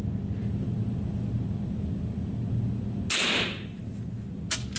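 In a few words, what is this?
rifle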